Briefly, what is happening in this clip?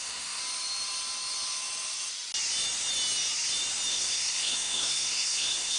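Angle grinder with a flap disc grinding steel: a steady rasping hiss with the motor's whine wavering up and down as the load changes.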